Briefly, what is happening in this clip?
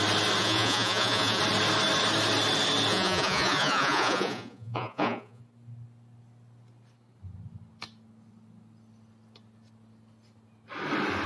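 Homemade belt sander driven by a Bosch GWS 060 angle grinder running a 4x20 P120 belt: it runs up to speed and keeps up a loud, steady motor whine with belt hiss.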